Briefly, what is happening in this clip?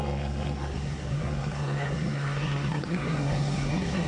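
Air ambulance helicopter running with its rotor turning, a steady high turbine whine over a low rotor rumble.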